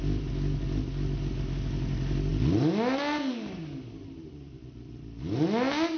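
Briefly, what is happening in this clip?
Honda CBR400F's air-cooled inline-four running through a pre-regulation Sansei Racing exhaust: it idles.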